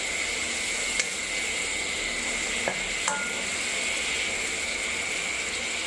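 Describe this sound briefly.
Glass noodles boiling in water in a nonstick pan, a steady bubbling hiss, while a wooden spatula stirs them, knocking lightly against the pan a few times.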